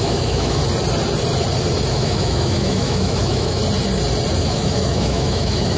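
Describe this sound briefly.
Bathroom sink tap running steadily onto clothes being scrubbed by hand, a constant rush of water.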